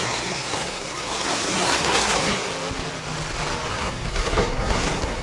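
Fullsize demolition derby cars' engines revving in swells, with tyres spinning and throwing mud.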